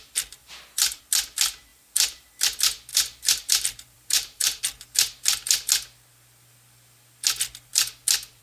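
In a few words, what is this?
typewriter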